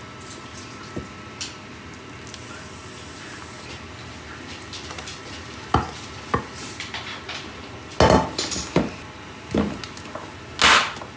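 Nonstick frying pan and silicone spatula knocking and scraping as thick cooked cassava mixture is tipped and scraped out into a cake tin. After a quiet first half there are a couple of light knocks, then several louder knocks and scrapes over the last four seconds.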